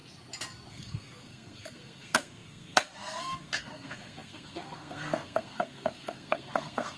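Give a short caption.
Cleaver chopping garlic on a thick round wooden chopping block: a couple of single knocks.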